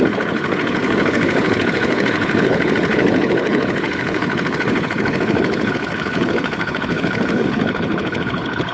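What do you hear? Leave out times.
Two-wheel walking tractor's single-cylinder diesel engine running steadily under load, with the splash and slosh of its steel cage wheels churning mud and water while puddling a flooded rice paddy.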